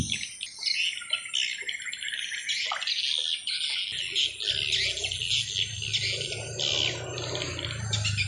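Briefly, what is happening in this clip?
Small birds chirping and twittering continuously in quick, short calls.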